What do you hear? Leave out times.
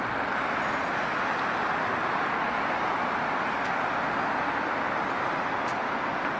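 Steady traffic noise from a busy multi-lane city road: the continuous rush of many cars' tyres and engines going by.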